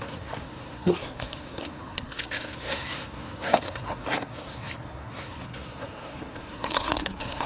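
Scattered scrapes, rustles and light knocks of hands working a sticky mixture around a plastic volcano mould.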